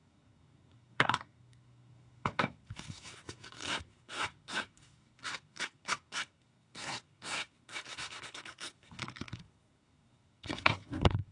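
Sandpaper rubbed in short back-and-forth strokes across a small closed steel ring, smoothing the join. The strokes start about one and a half seconds in and come in quick irregular runs with brief pauses.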